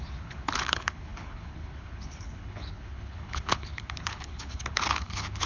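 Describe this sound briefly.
Jackdaw pecking and pulling at a newspaper with its beak: irregular sharp taps with paper rustling and tearing.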